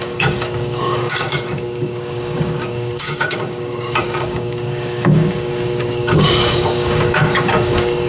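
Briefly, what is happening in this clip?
Wrench on a nut welded onto a broken-off stainless bolt in an exhaust manifold, worked back and forth to free the seized bolt: irregular metal clicks and clanks, in clusters, over a steady hum.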